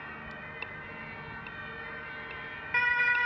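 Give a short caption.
German two-tone emergency sirens (Martinshorn), alternating between two pitches. A fire engine's siren fades as it drives off.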